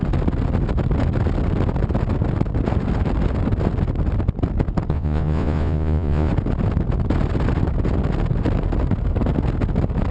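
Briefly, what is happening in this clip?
Motorcycle riding noise: wind rushing over the microphone together with the 2007 Honda VTX 1300C's V-twin engine running steadily at cruising speed.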